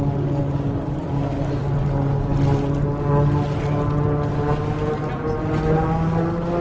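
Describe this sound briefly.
Zivko Edge 540 race plane's six-cylinder piston engine and propeller droning steadily.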